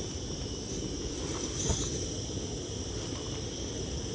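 Wind buffeting the microphone with a steady hiss, and a lighter clicking about two seconds in and again near the end as it is struck to light a portable gas camping stove.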